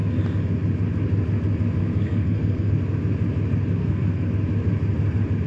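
Pickup truck engine idling steadily: a low, even rumble.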